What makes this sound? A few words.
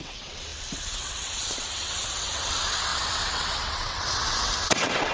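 firework mortar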